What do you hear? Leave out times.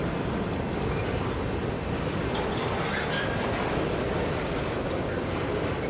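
Empty covered hopper cars of a freight train rolling past, a steady rumble and clatter of steel wheels on the rails, with a few sharper clanks.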